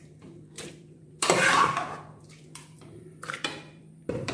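A spoon scraping and knocking against the inside of a pressure cooker as cooked mango pieces are scooped out into a blender jar: several separate bursts of clatter, the loudest about a second in.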